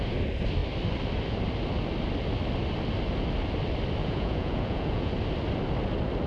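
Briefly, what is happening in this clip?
Loud, steady rush of airflow over a camera mounted on the wing of a glider in flight.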